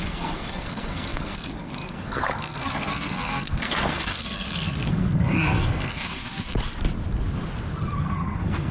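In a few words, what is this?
fishing reel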